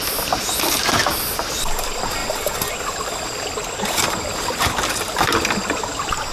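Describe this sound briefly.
Bamboo poles and wire being handled and tied into a bamboo fence: scattered knocks, clacks and rattles.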